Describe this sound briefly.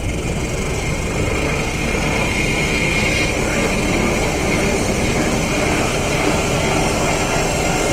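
HO-scale brass F7 diesel model's electric motor and gearing running quietly as it rolls along the track, a low steady hum and hiss with a few faint clicks in the later part.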